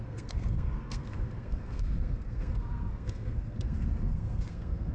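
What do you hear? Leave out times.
Wind rumbling on the microphone.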